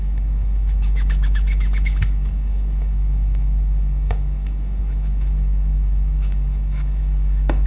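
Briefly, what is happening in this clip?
Hands handling and flexing a soft clear silicone phone case.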